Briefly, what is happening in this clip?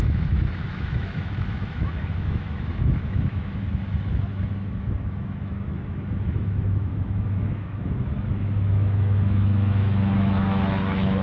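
Light twin-engine propeller airplane taking off and climbing out past.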